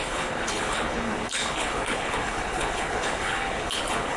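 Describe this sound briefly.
Close-up eating sounds: chewing and wet mouth clicks as rice and grilled pork jowl are eaten by hand.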